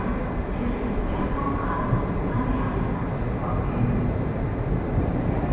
Train departure/arrival annoucement, said by the pre-recorded official voice of the SBB (Swiss national railway company) in the French-speaking part of Switzerland.